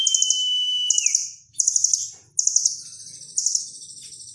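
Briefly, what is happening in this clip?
Caged blue nuthatch (rambatan doraemon) singing.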